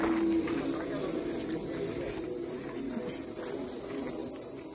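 Insects shrilling in a steady high-pitched chorus that grows louder about four and a half seconds in, with a brief low bump at the very start.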